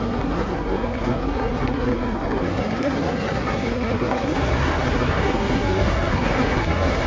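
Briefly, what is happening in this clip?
Diesel engines of road-paving machines, an asphalt paver and road rollers, running steadily with a low rumble and a hum.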